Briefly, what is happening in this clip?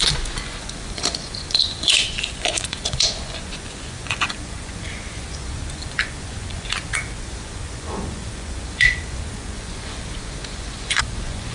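Silicone spatula stirring milk into melted dark chocolate in a glass bowl.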